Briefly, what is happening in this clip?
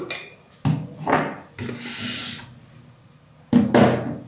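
A string of short, irregular rubbing and scraping sounds with quiet gaps between them, like objects being handled and slid over a surface.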